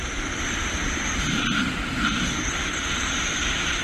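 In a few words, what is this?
jet ski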